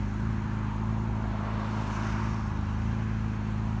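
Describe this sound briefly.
Porsche 718 Cayman GT4 flat-six idling steadily.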